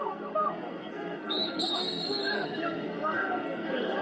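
Arena crowd murmuring, with a short, high referee's whistle about one and a half seconds in, stopping the wrestlers on a stalemate.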